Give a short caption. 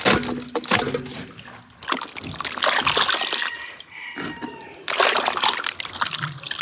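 Water sloshing and trickling as strawberries are washed by hand in a stone basin fed by running water.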